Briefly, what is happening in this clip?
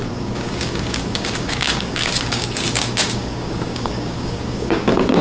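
Bakery work noises.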